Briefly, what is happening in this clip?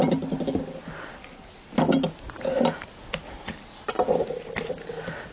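Boning knife cutting through a raw pork neck on a wooden board: many small ticks and clicks.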